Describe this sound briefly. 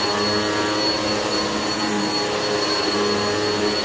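Bagless upright vacuum cleaner running steadily with a motor hum and a high whine as it is pushed back and forth over a rug. The loudness swells slightly with each stroke.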